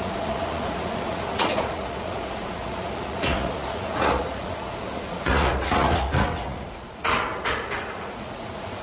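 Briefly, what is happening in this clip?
A sheet-steel replacement floor pan handled and lifted off a car's floor: a few separate metallic knocks.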